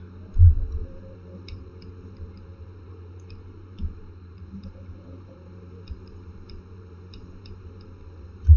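Light, irregular clicks and taps of a stylus on a drawing tablet while handwriting, over a steady low hum. Two dull thumps stand out, about half a second in and near the end.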